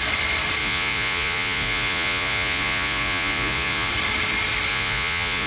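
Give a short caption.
Cordless drill running at a steady speed, boring a screw hole through a hard plastic door-handle accent, with a steady whine.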